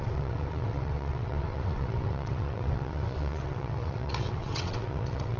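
A few light clicks and rustles over a steady low hum: hands handling wooden watercolour pencils and the paper colour chart, the clicks coming about four and a half seconds in and again near the end.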